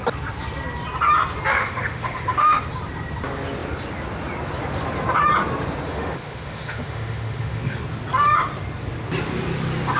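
Chickens clucking: about six short calls spread a few seconds apart, over a low steady hum.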